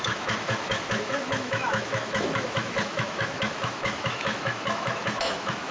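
Engine of an old working narrowboat running at low revs under way, an even exhaust beat of about three a second.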